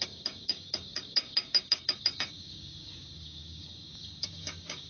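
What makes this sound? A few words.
hand tool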